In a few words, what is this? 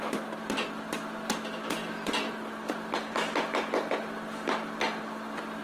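printing machine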